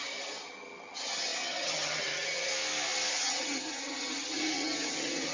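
Drum floor sander running and sanding bare wooden floorboards: a steady motor hum under a loud grinding hiss. The hiss drops away briefly twice, about half a second in and again near the end, while the motor keeps running.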